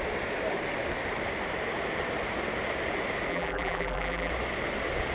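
Steady rush of water running over a small dam and down a stream. A low rumble joins in about halfway through.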